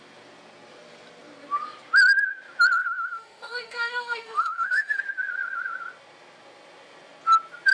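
A person whistling a wavering, warbling tune that starts about two seconds in, breaks off for a moment and picks up again near the end, with a few sharp clicks along the way.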